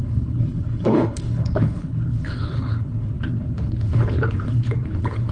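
Drinking and swallowing sounds as a shot is taken, then chased with water from a plastic bottle and a bite of lemon wedge, over a steady low hum. One short, loud sound stands out about a second in.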